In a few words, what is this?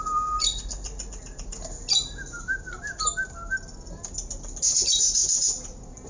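bird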